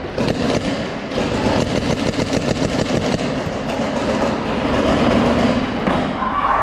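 Paintball markers firing: two shots, then a rapid burst of about a dozen at about seven shots a second. After the burst, a rising rustle and scuffing of movement and handling.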